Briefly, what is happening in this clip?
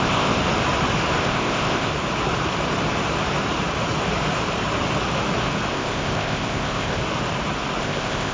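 Small waterfall cascades on a woodland brook pouring over rocks into a shallow pool: a steady, even rush of falling and splashing water.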